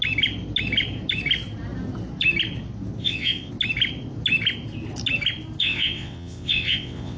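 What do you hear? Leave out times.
Caged prenjak trotol singing long and loud.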